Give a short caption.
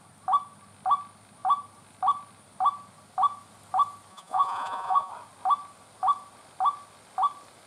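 White-breasted waterhen giving its monotonous repeated call.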